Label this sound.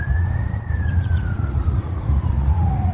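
siren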